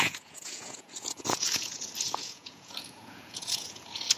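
Dry coconut fronds and husk fibres crackling and rustling as they are brushed past and handled, with a few sharp clicks.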